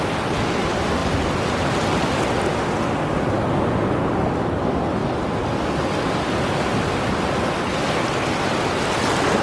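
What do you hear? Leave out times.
Ocean surf breaking and washing ashore.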